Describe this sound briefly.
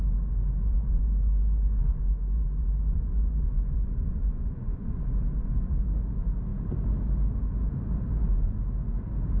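A car driving along a road: a steady low rumble of engine and road noise.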